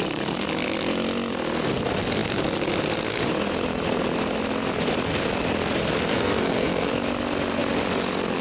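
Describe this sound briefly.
Dirt bike engine heard from the rider's helmet camera, its revs rising and falling over and over with throttle and gear changes, over a steady rush of wind on the microphone.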